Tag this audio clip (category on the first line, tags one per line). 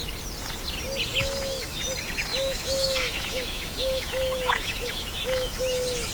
Sound effects > Animals
BIRDSONG
FROGS
LAKE
NATURE
WILDLIFE